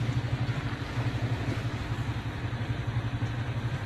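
An engine idling steadily, a low even drone.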